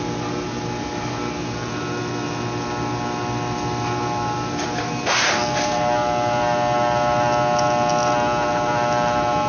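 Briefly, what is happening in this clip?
Electric hair clippers, guard off, running with a steady buzz while shaving a man's head.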